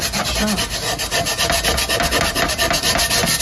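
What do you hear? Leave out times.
A scouring pad scrubbing rust from the inside of a wet, soapy cast iron skillet in quick back-and-forth strokes, easing off briefly a couple of times.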